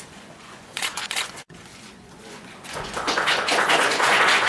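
Several camera shutters clicking in quick runs, then a room of people starts applauding about three seconds in and keeps going.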